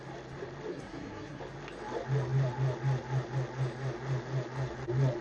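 Electric mixer grinder running, its steel jar wet-grinding soaked rice and urad dal into dosa batter. A steady motor hum that, a little under two and a half seconds in, turns into a louder rhythmic throb of about three to four beats a second.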